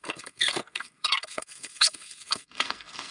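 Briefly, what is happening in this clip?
Hands rummaging through shredded paper packing in a cardboard box of parts: irregular rustling and crinkling, with a few short high squeaks.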